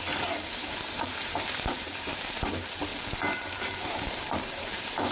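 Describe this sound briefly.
Sliced onions sizzling in hot oil in a kadhai, being fried until lightly browned.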